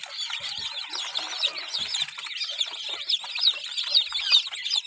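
A brooder full of newly hatched chicks peeping constantly, many short high cheeps overlapping each other.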